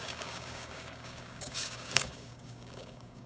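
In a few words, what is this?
packing peanuts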